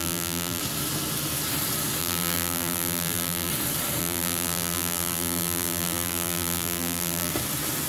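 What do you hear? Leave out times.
Marinated chicken legs sizzling steadily in a hot, oiled grill pan while they are turned over with tongs.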